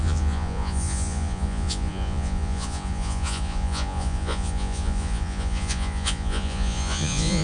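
A man eating with his fingers: scattered small clicks of chewing and of fingers in the mouth over a low steady background hum. Near the end comes a low hummed voice while he chews.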